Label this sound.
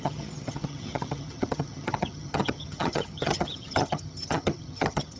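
horse hooves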